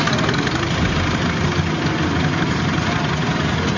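Diesel engines running steadily as a Bizon Z056 combine harvester unloads grass seed through its unloading auger into a tractor-drawn trailer: a constant low engine hum under an even mechanical noise.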